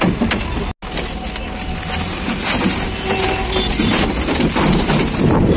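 Scraping and knocking of a large thin steel sheet being lifted and handled, with a brief gap about half a second in.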